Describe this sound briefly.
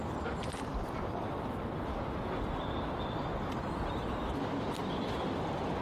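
Steady background hiss with a few faint clicks and taps as raw beef cubes are threaded onto wooden skewers on a wooden board.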